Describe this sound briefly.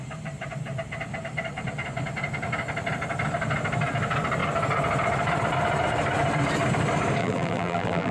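Miniature steam locomotive working, its exhaust beats coming in a rapid, even rhythm with a steady hiss of steam.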